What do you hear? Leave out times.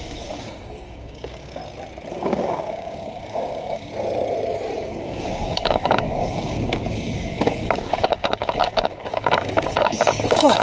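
BMX bike tyres rolling over concrete skatepark ramps, a rumble that swells and fades as the bike speeds up and slows.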